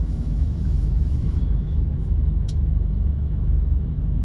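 Steady low rumble inside a car's cabin while it waits at a red light, its engine idling. A single faint click comes about two and a half seconds in.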